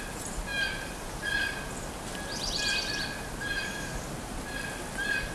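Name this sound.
animal call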